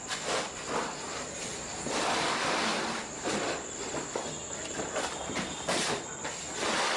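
Plastic flooring sheet being unrolled and handled over a tiled floor: continuous rustling and scraping with louder swells, the sharpest a crackle about five and a half seconds in.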